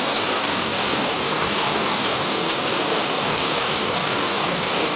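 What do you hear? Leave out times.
Heavy rain falling steadily, an even hiss with a few sharper drop ticks scattered through it.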